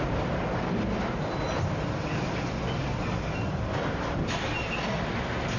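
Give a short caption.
Automatic bag-palletizing machinery running: a steady mechanical rumble and clatter with a few light knocks.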